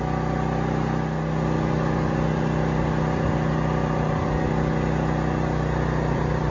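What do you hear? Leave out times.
Portable engine generator running steadily at a constant pitch.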